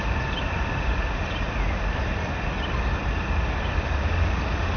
Am Treptower Park, Berlin - factory premises between S-Bahn tracks
company for mobile cranes, factory premises between the S-Bahn tracks, yard ambience, sounds of work and workers. Sonic exploration of areas affected by the planned federal motorway A100, Berlin.
(SD702, Audio Technica BP4025)